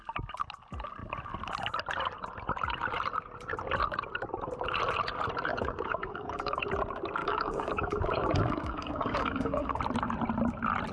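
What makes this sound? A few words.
underwater water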